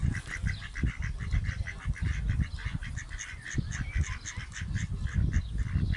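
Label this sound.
duck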